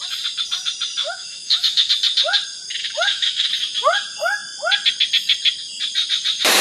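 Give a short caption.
Night forest chorus: frogs give short rising calls in quick runs, over a steady high insect drone and rapid insect trilling.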